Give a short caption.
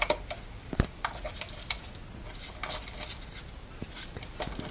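A small parrot's claws clicking and tapping on a kitchen countertop as it walks about, in an irregular run of light, sharp taps.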